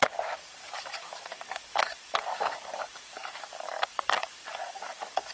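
Irregular light clicks, taps and scraping rustles at uneven spacing, with a few sharper ticks among them. No engine is running.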